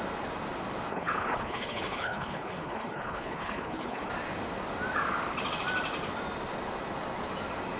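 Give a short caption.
Steady high-pitched drone of rainforest insects such as crickets or cicadas.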